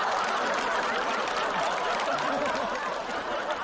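Studio audience laughing and applauding after a punchline, the crowd noise slowly dying down.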